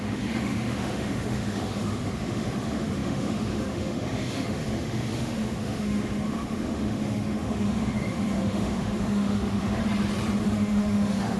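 Jet ski engines running at high, steady revs to drive the flyboards' water jets, a constant drone over a steady hiss of spraying water.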